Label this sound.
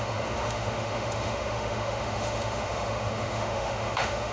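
hum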